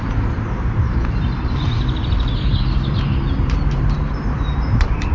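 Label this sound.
bird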